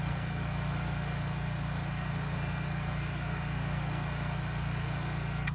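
Kränzle K1322TS electric pressure washer running under pressure, its motor and pump giving a steady hum. It cuts off suddenly about five and a half seconds in.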